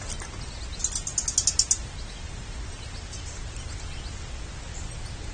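A squirrel landing on a metal wire-cage tube feeder with a sharp clank at the start, followed about half a second in by a bird's quick trill of about nine high notes, and faint bird chirps after it.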